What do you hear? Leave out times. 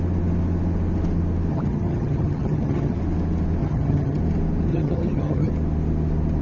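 Steady engine drone and road noise inside a vehicle's cab while it cruises at an even speed.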